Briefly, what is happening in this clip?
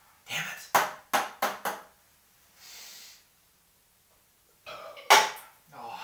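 Ping pong balls clicking sharply against the table and plastic cups.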